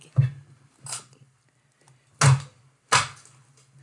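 A few short, sharp clicks and knocks, the loudest about two and a half seconds in, over a faint steady low hum.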